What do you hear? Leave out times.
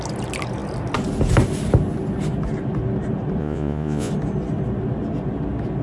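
Hot water in a stainless-steel tumbler.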